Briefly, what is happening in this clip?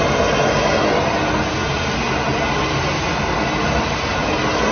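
Handheld hair dryer running steadily on high, blowing onto a section of hair wound on a round brush.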